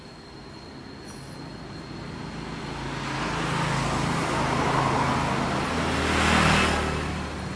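A motor vehicle passing by: its engine and road noise build over several seconds, are loudest about six and a half seconds in, then fade away.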